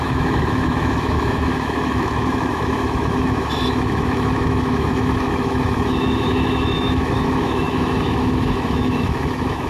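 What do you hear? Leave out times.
Swaraj 855 tractor's three-cylinder diesel engine running steadily under load while it drives a rotavator through a flooded paddy field. A thin high tone comes and goes several times over the engine's drone.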